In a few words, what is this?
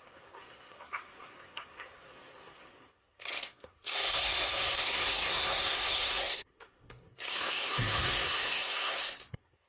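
ratchet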